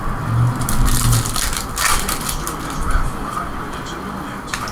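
Hands opening a foil pack of trading cards and thumbing through the cards: irregular crinkling and rustling with a few sharp flicks, the loudest about two and three seconds in.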